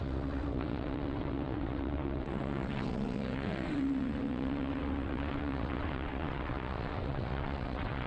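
Honda CBR1100XX Super Blackbird's inline-four engine running at cruising speed, heard from the bike under steady wind and road noise. The engine note jumps up and then settles about four seconds in.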